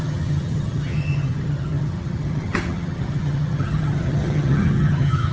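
Steady low rumble of road traffic, with faint voices in the background and one sharp click a little before the middle.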